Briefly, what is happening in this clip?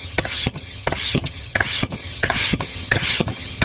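Thin vinyl of an inflatable rooster toy crinkling and crackling as it fills with air from a pump hose.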